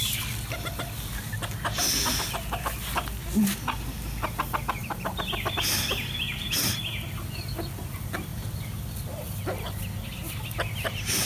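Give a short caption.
Backyard chickens clucking softly now and then as they forage, a few short calls scattered through, over a steady low rumble.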